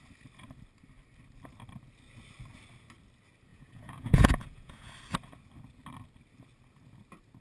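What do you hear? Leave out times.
Kayak hull scraping and knocking on wet beach stones as it comes ashore.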